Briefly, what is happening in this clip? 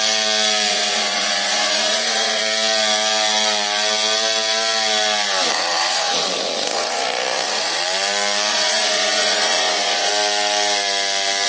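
Two-stroke chainsaw ripping a sengon log lengthwise, the engine held at high revs under load.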